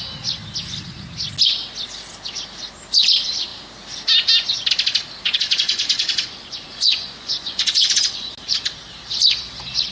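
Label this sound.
songbird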